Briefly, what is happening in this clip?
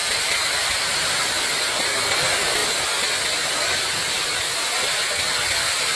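Dundelbach waterfall: falling water rushing and splashing in one steady, unbroken hiss, heaviest in the high end.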